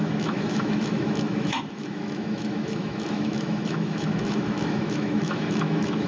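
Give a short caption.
Hand ratchet clicking in a long, fairly even run as it backs out the oil pressure relief valve on a 6.0 Ford Powerstroke diesel, with a few louder sharp clicks. A steady low hum runs underneath.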